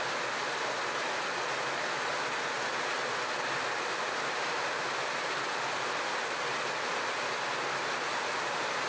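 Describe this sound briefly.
Steady, loud noise of water.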